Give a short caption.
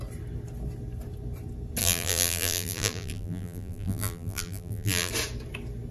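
Soft rustling and handling sounds as sugar-coated biscuit dough pieces are picked out of a mixing bowl and set into a metal bundt pan, with three short rustling bursts.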